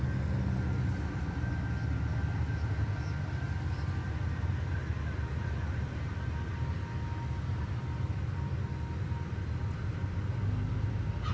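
A motor vehicle engine idling steadily, a low, even drone.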